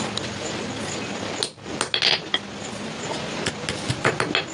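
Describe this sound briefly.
Small hammer tapping a thin metal pin on a steel anvil.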